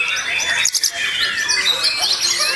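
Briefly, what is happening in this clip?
White-rumped shamas singing, several at once: a dense, unbroken tangle of whistles, gliding notes and fast repeated chatters.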